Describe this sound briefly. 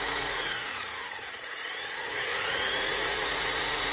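ARRMA Senton 3S short-course RC truck's brushless motor and drivetrain whining as it spins the wheels freely off the ground.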